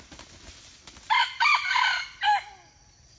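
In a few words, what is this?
junglefowl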